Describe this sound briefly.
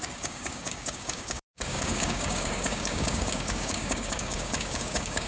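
Belt-driven peanut thresher running, powered by a stationary engine, with a steady engine chug and the rattle of the threshing machine.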